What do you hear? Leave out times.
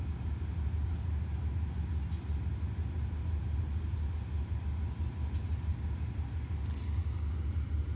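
GEA-class diesel-electric locomotive running with a steady low rumble as it slowly pulls the train away.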